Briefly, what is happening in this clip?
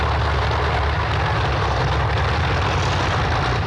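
BMP-1 tracked infantry fighting vehicle driving over snow.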